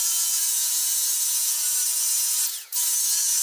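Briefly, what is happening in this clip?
Restorer hand-held power sander with a flap sanding wheel running steadily as it sands a new wood beam, knocking down the raised ridges and grain left by wire-brushing.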